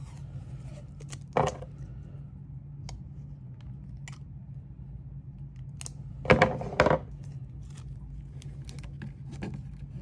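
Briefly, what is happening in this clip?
Kapton tape being pulled off the roll and torn into strips, with small clicks and rustles as it is pressed down over wires on a plastic panel. A few louder knocks and a steady low hum underneath.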